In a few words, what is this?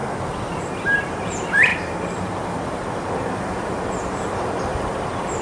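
bobwhite quail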